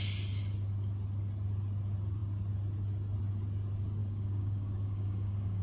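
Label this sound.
hum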